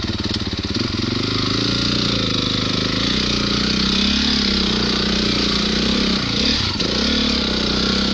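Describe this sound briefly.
Honda CRF450R single-cylinder four-stroke dirt bike engine running under way, its pitch rising and falling over and over as the throttle is worked.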